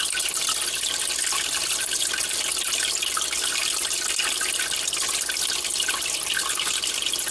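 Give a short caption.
Aquarium water trickling and bubbling steadily, a fine splashing hiss that goes on without pause.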